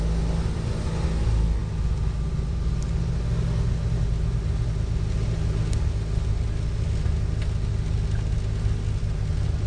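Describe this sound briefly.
Twin piston engines of a Cessna 402 running steadily as it taxis, heard inside the cockpit as a loud low drone.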